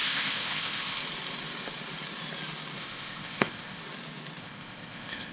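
Food scraps sizzling on a hot flat-top propane griddle, a steady hiss slowly dying away, with one short click about three and a half seconds in.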